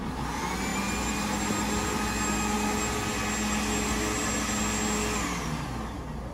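An electric appliance motor whirs, starting up about half a second in, running steadily with a high whine, and winding down with a falling pitch near the end, over a low steady hum.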